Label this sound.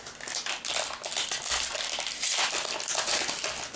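card pack wrapper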